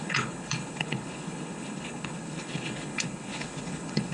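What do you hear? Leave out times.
Sharp, light clicks and taps as a brake piston is pressed by hand into an OTK BSD kart brake caliper, knocking against the caliper as it is worked square past the new seal.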